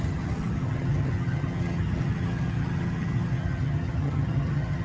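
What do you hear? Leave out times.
Engine of the vehicle carrying the camera running steadily as it drives through motorbike traffic, a low drone that swells a little at times, with the hiss of the street around it.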